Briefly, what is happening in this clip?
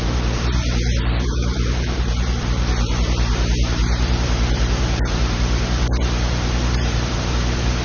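Steady hiss with a low electrical hum underneath, a constant noise floor with no other sound standing out.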